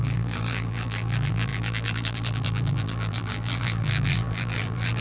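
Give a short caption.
A hand rubbing and brushing sawdust across the face of a freshly sawn pine board.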